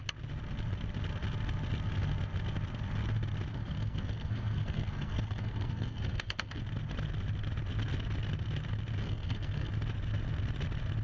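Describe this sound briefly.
Car engine running hard with road noise, heard from inside a moving car at speed.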